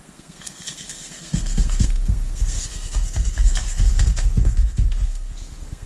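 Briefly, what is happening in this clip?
Kitchen knife sawing and hacking through the tough fins and spines of a large raw fish head on a plastic cutting board.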